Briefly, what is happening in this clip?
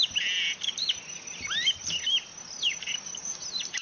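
Songbirds calling with short whistled chirps and slurred up-and-down notes, over a steady high-pitched insect trill.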